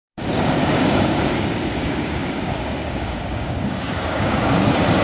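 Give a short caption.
Small sea waves breaking and washing up a sandy beach, the surf swelling and fading in three slow surges.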